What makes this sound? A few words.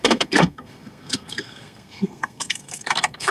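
handling noise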